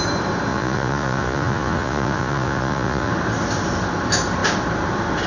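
Steady hum and hiss of a Keihan electric commuter train standing at an underground station platform, with two sharp clicks about a third of a second apart roughly halfway through.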